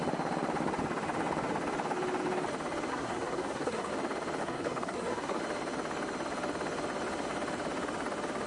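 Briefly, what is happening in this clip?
Steady drone of an aircraft's engines heard from inside the cabin, with a faint high whine.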